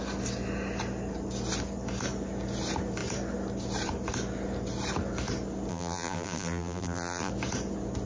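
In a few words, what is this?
trading cards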